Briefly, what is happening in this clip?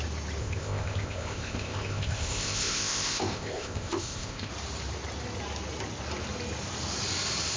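Potato tikkis deep-frying in hot oil in a pan: a steady sizzle, with a few light clicks of a metal slotted spoon against the pan and a low hum underneath.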